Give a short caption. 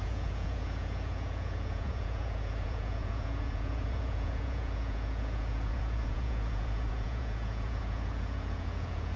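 Diesel engines of a Trenitalia Minuetto diesel multiple unit running with a steady low drone as the train rolls slowly past.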